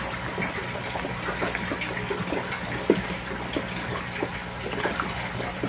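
Steady splashing of water in a garden fish pond in the rain, with many small drips and splashes scattered through it.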